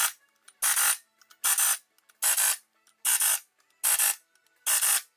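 Pneumatic impact wrench on a Honda K20 flywheel's bolts, firing in seven short bursts at an even pace, each about a third of a second long.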